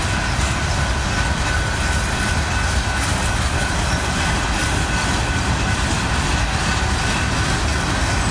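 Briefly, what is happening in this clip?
BNSF mixed freight train's cars (boxcars, a tank car, hopper cars) rolling steadily past, with a loud rumble of steel wheels on rail and wheels clacking over the rail joints. A steady high-pitched wheel squeal runs underneath.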